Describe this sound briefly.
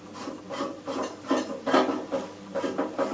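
Small scraping and rubbing clicks from turning the focus screw of an old Fresnel studio spotlight, sliding the lamp inside to change the spot size.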